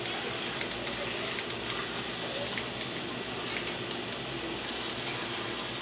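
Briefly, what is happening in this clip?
Steady trickling, bubbling water in a home aquarium, with a faint steady hum under it and a few tiny ticks.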